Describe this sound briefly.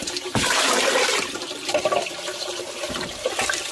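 Hands mixing chopped greens and mash in a plastic bucket of water: continuous wet sloshing and squelching with splashy knocks.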